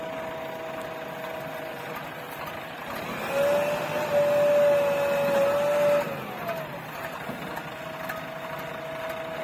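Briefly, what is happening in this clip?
JCB backhoe loader running with a steady whine.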